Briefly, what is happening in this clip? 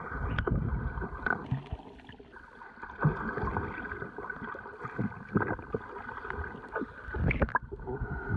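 Swimmers kicking and splashing, heard under water: muffled churning and bubbling that surges and falls irregularly, with dull thumps.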